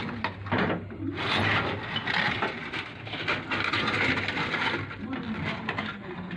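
Rusty metal clinking and rattling in irregular bursts as an old jewelry rolling mill with its cast gears is pulled out of and handled among scrap metal.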